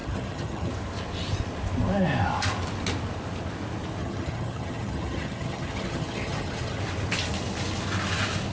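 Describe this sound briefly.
Irregular hissing splashes of water from a running garden hose, with rustling as the hose is pushed among stiff succulent leaves.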